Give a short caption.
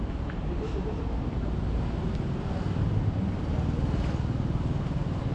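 City street traffic.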